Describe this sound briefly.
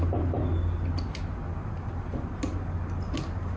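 Small metal clicks and taps of a screwdriver working the linkage rods and fittings on a Holley 2210 carburetor, scattered irregularly.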